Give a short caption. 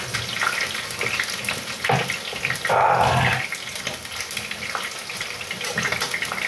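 Meat simmering in liquid in a frying pan on a gas stove, a steady watery bubbling and crackling.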